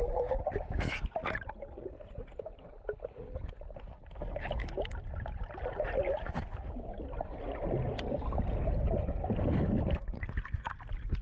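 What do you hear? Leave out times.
Water gurgling and bubbling, heard muffled through the camera underwater as a diver swims.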